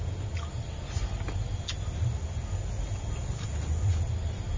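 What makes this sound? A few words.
eating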